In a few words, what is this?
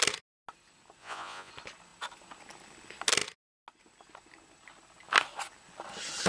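baby eating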